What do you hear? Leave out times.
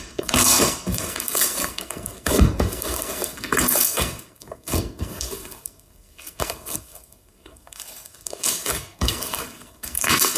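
A large mass of glossy slime flecked with small beads being squeezed, folded and stretched by hand. It makes irregular sticky, squelching bursts, some much louder than others, with short quiet pauses between handfuls.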